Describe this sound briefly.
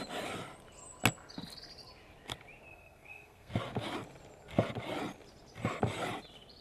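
Cooking utensil work: a few sharp knocks.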